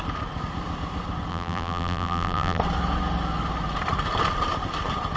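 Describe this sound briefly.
Cagiva Elefant motorcycle's V-twin engine running steadily while riding over a rough dirt trail, with a few sharp knocks as the bike hits bumps.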